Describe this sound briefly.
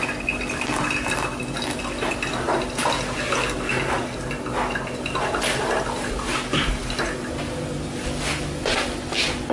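Hot water poured from a kettle onto coffee grounds in a paper pour-over filter, with soft drips and light clinks and taps of crockery.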